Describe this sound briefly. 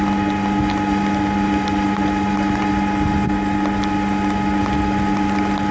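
Metal lathe running steadily while a small tool turns down a traction-engine compensating centre supported by a live centre: a constant hum and whine from the lathe, with occasional faint ticks.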